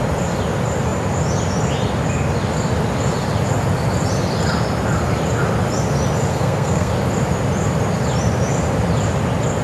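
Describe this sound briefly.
Insects chirping in a steady, regularly pulsing high note over a constant background hiss of outdoor ambience.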